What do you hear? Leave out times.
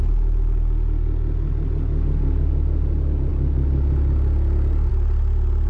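A pair of Genius 10-inch subwoofers in a ported box playing a steady, loud 36 Hz test tone. Above the deep tone there is a rough fluttering layer from air pushing hard out of the box's port. The drivers make no odd noises, which is taken as a sign of good cone control.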